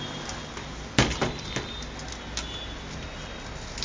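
Light clicks and taps from a laptop LCD panel and its metal hinge bracket being handled: one sharper click about a second in, then a few fainter ones, and another near the end.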